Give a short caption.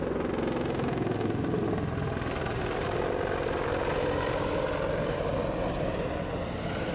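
Boeing AH-64 Apache attack helicopter in flight: the rapid, steady beat of its four-bladed main rotor over its twin turboshaft engines.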